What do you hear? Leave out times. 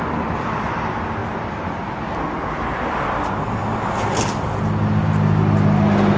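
A vehicle engine idling steadily.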